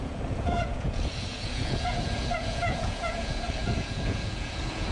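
Wind buffeting a handlebar-mounted action camera's microphone and bike tyres rolling over a concrete path, a steady heavy rumble, with a few brief high-pitched tones breaking through in the middle.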